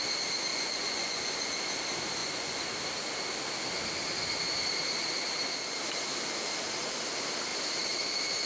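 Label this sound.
insects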